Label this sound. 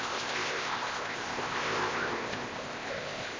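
waves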